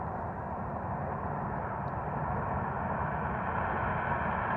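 Jet engine noise from an F-35B Lightning II on landing approach: a steady, low rushing sound that slowly grows louder as the jet comes closer.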